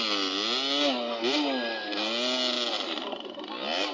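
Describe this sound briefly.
Single dirt-bike engine revved hard at high rpm, its pitch sweeping up and down again and again as the throttle is worked, with the rear wheel spinning in the dirt.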